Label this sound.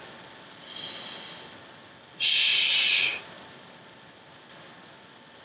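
breathing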